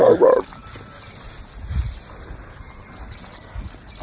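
Young lioness vocalising: a loud, wavering, pitched call that stops about half a second in. Afterwards only faint low sounds remain.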